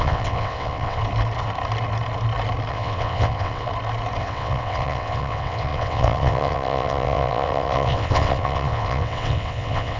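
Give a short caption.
Steady low rumble of a cyclocross bike riding over grass, heard from a camera mounted on the bike, with scattered clicks and knocks.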